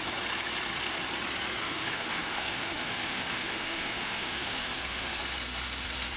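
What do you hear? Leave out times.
Trailed wood chipper with a hydraulic crane feeding arm, running steadily.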